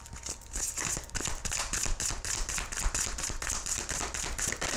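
A tarot deck being shuffled by hand: a quick run of card flicks and slaps, starting about a second in.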